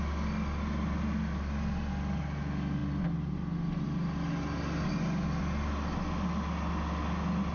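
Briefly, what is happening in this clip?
Kubota B2601 compact tractor's three-cylinder diesel engine running steadily as the front-loader stump bucket digs soil and roots out around a stump.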